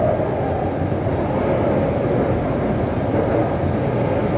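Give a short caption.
Taipei Metro C371 train running between stations, heard from inside the car: a steady rumble of wheels on rail with a steady hum.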